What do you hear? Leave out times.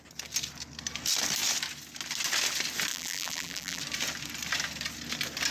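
Long-handled compound-linkage loppers cutting bamboo culms: sharp cracks and snaps as the blades bite and the stems split, a few separate snaps early.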